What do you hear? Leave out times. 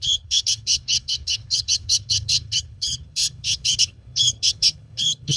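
Young sooty-headed bulbul (kutilang) chirping: short, high calls repeated in runs.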